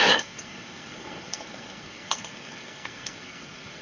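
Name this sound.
computer keyboard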